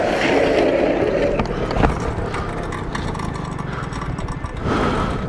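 Motorcycle engine running on a bike lying on its side after a crash, mixed with road noise. A single sharp knock comes about one and a half seconds in.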